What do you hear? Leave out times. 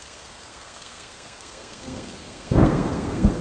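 Steady rain hiss fading in.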